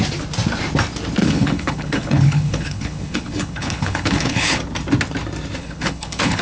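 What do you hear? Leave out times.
Plastic clicks, scrapes and knocks from the cabinet of a JVC PC-X560 boombox as its detachable speaker is worked loose from its slide mount.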